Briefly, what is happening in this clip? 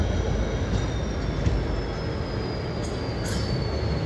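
Passenger train running behind an EMD WDP-4D diesel locomotive, heard from an open coach door.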